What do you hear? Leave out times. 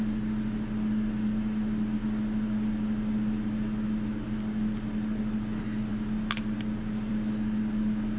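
Steady machine hum, even and unchanging, with a low drone and a mid-low tone held throughout.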